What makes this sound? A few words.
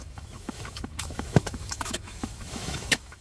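chopsticks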